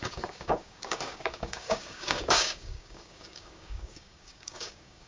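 Sketchbook page being turned and handled: faint paper rustles and crinkles, with a louder rustle nearly two and a half seconds in.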